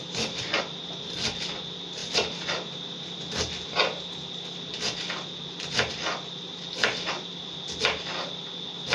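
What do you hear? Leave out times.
Kitchen knife cutting green vegetables against a wooden cutting board.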